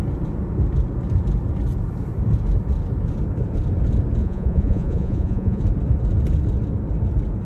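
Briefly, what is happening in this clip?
Steady low rumble of a car driving: engine and road noise with no breaks or changes.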